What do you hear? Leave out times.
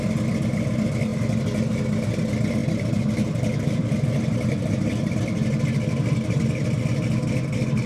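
Chevrolet 468 cubic-inch big-block V8 in a 1970 Chevelle idling steadily through its exhaust, with an even pulse and no revving.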